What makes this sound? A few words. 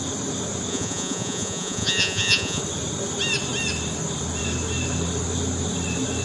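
insects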